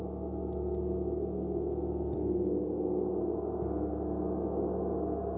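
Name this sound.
gong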